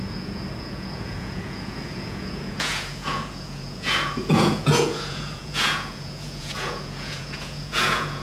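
Slippered footsteps and scuffs on a tiled floor, with a louder thump about four and a half seconds in, over a steady high-pitched cricket trill.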